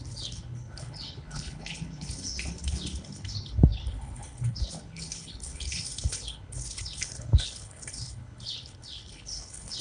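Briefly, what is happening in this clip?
Water from a garden hose splashing and dripping on a wet sheep and a concrete floor.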